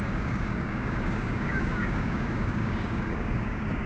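Steady road and engine noise heard inside a moving car's cabin at highway speed: an even rumble with tyre and wind hiss.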